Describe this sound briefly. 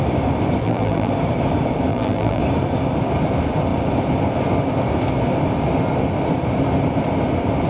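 Steady cabin noise inside a Bombardier CRJ900 regional jet on approach to land: the even rush of air over the fuselage mixed with the hum of its rear-mounted turbofan engines, a few faint steady tones held through it.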